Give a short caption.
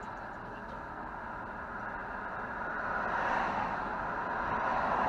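Busy highway traffic passing at speed.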